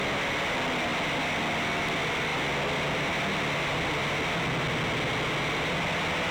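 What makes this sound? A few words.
drone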